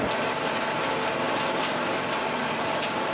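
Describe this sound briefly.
Earth-screening plant at work: engines and a vibrating soil screen running steadily.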